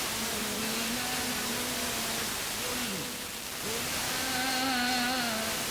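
Quran recitation heard over FM radio: a reciter's voice holding long, drawn-out, slowly wavering notes with a short break midway. A steady hiss of static lies under it, the sign of a weak, distant signal received by sporadic-E skip.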